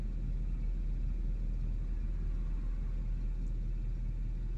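Steady low rumble inside a car's cabin while the car waits at a red light, with the hum of traffic crossing in front.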